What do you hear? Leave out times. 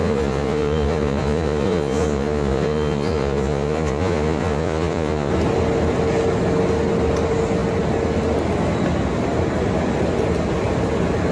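Steady hum and rumble of a Kintetsu electric train standing at the platform.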